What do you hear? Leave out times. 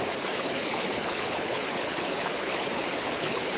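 Shallow river flowing over rocks: a steady rush of water with no breaks.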